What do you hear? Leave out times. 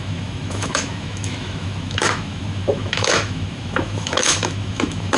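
A plastic water bottle crackling and clicking as it is handled and drunk from.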